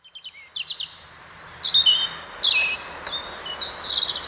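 Songbirds chirping and twittering faintly, many short high calls overlapping one another.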